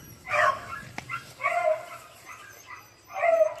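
A hound gives three short barks spread over a few seconds, the cry of a young hound running a rabbit on scent.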